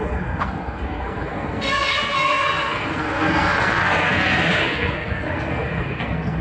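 Heavy goods truck sounding its multi-tone air horn for about a second and a half as it approaches. It then passes close by with a loud rush of engine and tyre noise that peaks about three and a half seconds in and fades quickly.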